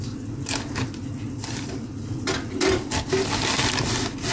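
A slice of bread being dropped into a stainless steel toaster slot, with one short knock about three seconds in. A brief scraping rustle of the bread against the slot follows, with a few faint clicks earlier on.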